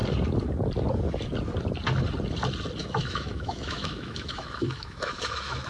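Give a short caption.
Wind buffeting the microphone and water slapping against a small boat's hull, a steady low rumble with a few light knocks scattered through it.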